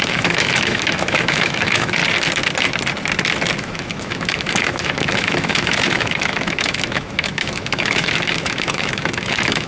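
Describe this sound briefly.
Hail and heavy rain hitting a window pane.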